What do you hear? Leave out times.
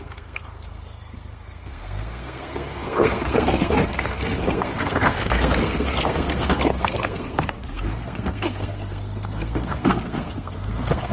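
A 2019 Ford Ranger's 2.3-litre EcoBoost turbo four-cylinder pulls under load up a loose-rock hill, its engine note stepping up and down. The tyres crunch and slip over the rocks, with frequent clatters of stones kicked loose.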